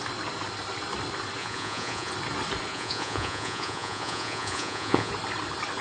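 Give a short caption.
Samosas deep-frying in hot oil in a frying pan: a steady sizzle with frequent sharp crackles and pops.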